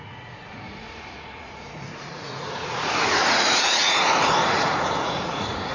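Elite Aerosports Havoc model turbine jet making a fast pass. Its turbine whine swells to a peak about three and a half seconds in, drops in pitch as it goes by, and fades away.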